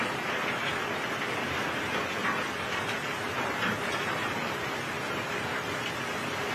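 Steady rain on a steel barge deck, mixed with the continuous rumble and clatter of cobblestones pouring off the barge during unloading.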